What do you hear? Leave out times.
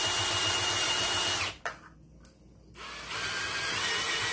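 Cordless drill boring a hole with a 7/8-inch spade bit, run in several stretches with three short stops; the motor whine rises in pitch each time it starts. The spade bit is wobbling and not cutting as cleanly as wanted.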